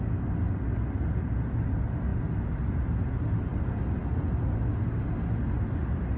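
Car driving at highway speed: a steady low rumble of road and engine noise.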